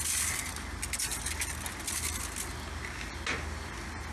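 A salt shaker being shaken over fish fillets on tin foil, a quick run of light rattling shakes in the first second or two. About three and a half seconds in comes a single sharp knock, with a steady low hum underneath.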